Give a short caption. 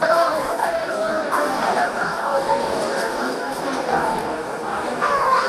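Many people talking at once: overlapping crowd chatter of guests mingling.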